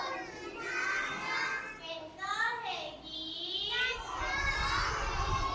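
A class of kindergarten children, three to four years old, reciting a lesson aloud together in many loud, high voices.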